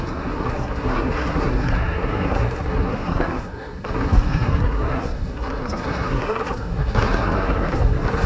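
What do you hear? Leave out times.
Mountain bike descending a dirt and gravel trail, heard from a camera on the bike or rider: tyres rolling and crunching over loose ground, the bike rattling and knocking over bumps, and wind rushing over the microphone.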